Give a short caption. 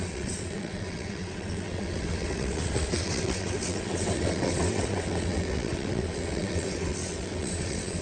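A train rolling past close by: a steady rumble of rail cars with wheels clicking over the track, unbroken throughout.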